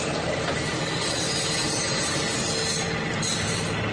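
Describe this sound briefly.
Overhead gantry crane working, with metal rubbing and scraping and a few sharp clanks.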